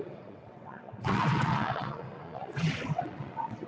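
A volleyball struck hard about a second in, with the echo of the gym hall trailing after it, and a second hit near three seconds. Players' voices can be heard underneath.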